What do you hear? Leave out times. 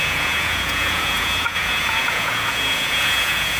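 A machine running steadily, a continuous drone with a constant high whine over a low rumble.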